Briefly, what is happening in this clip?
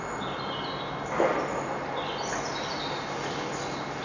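Small birds chirping faintly, with short high calls scattered over a steady outdoor hiss.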